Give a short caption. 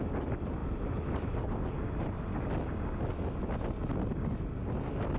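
Loud, gusty wind buffeting the microphone of a Yamaha Aerox 155 scooter rider in motion, with the vehicle's running noise underneath.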